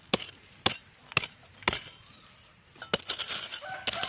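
A hoe blade chopping into garden soil to dig up taro corms: sharp strikes about two a second for the first two seconds, another about three seconds in, then a rougher, continuous stretch near the end.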